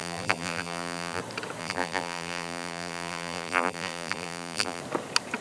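Wood fire crackling in a steel fire pit: irregular sharp pops and snaps over a low steady hiss.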